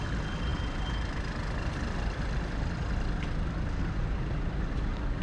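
Steady street traffic noise from a queue of cars and a minibus idling and creeping along, a constant low rumble with no single event standing out.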